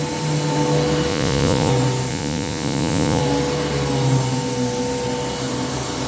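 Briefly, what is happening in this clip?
Bissell Lift-Off Revolution Turbo upright vacuum cleaner running steadily on a carpeted rug as it is pushed back and forth.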